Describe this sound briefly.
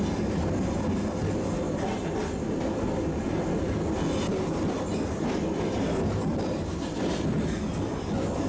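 ER2T electric multiple-unit car running along the track, heard from inside its vestibule: a steady, loud rumble of wheels on rail and car body, with a few faint clicks scattered through it.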